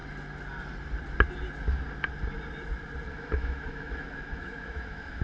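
Steady hum and low rumble of a driverless light-rail train car in motion, heard from inside, with a few sharp knocks, the loudest about one and a half seconds in.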